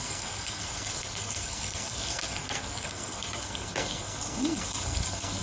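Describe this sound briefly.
Meat sizzling steadily on a round Korean barbecue grill pan over a portable gas stove, with a few sharp clicks of metal utensils against the pan. A low hum swells and fades underneath.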